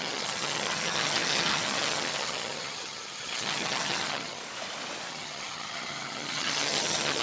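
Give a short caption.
Small Black Sea waves breaking and washing up a shell-strewn shore.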